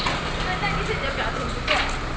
Night walk in the alley, Went to the main road from the alley, Traffic Sound
Binaural recordings
Zoom H4n+ Soundman OKM II
17 February, 19:23